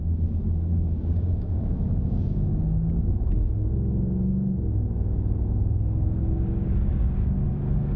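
2017 Ford F-150 Raptor's twin-turbo EcoBoost V6 pulling the truck along, heard from inside the cab as a low rumble. The engine note climbs in pitch and drops back just before five seconds in, as the ten-speed automatic shifts up.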